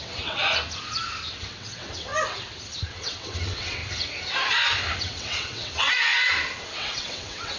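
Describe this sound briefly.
Parrots in the aviaries calling.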